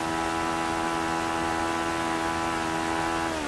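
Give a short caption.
OS FS-95V four-stroke glow model-airplane engine turning a 14x6 propeller.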